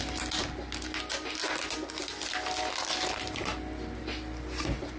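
Foil wrapper of a Pokémon card booster pack crinkling and tearing as it is opened by hand: a dense run of crackles that dies down about three and a half seconds in, with one more sharp click near the end.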